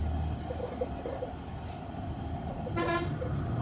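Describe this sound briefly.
A steady low rumble in the background.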